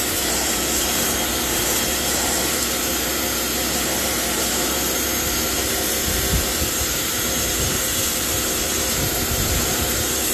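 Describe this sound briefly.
Electric pressure washer running steadily, its motor and pump humming under the hiss of the high-pressure jet striking wet wooden deck boards.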